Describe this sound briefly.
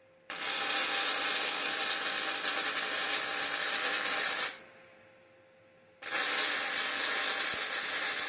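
Electric arc welding on steel bodywork. A steady arc noise comes in three runs.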